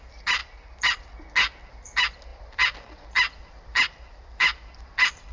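Green treefrog (Hyla cinerea) giving its rain call: short, sharp calls repeated evenly, a little under two a second. This call differs from the male's mating call and seems to come before rainstorms. It is heard as a recording played from a vinyl record.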